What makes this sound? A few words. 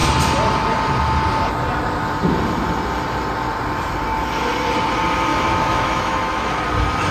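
machinery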